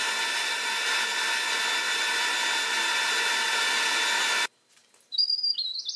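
Bandsaw cutting a sheet of 1/4-inch plexiglass, a steady sound with many fixed tones, which stops abruptly about four and a half seconds in. A faint high wavering squeak follows near the end.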